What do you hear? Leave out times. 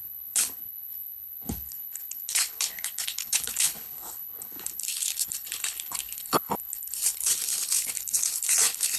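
Scissors snipping at a cardboard box a few times.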